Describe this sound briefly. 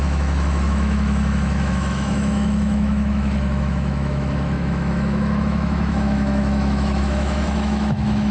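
Caterpillar 966G wheel loader's diesel engine idling steadily.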